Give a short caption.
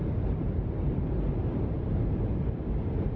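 Steady low roar of an airliner's jet engines and rushing air, heard inside the cabin as the plane climbs after takeoff.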